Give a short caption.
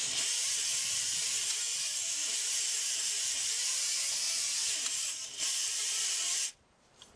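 Small pneumatic grinder with a spinning cleaning wheel running at full speed against the rusty S-cam of a heavy truck's air drum brake, cleaning it up: a steady high hiss and whir.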